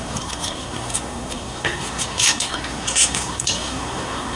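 Kitchen knife cutting the woody bases off blanched dureup (Aralia elata) shoots: a scattering of faint clicks and snips, most of them between about two and four seconds in.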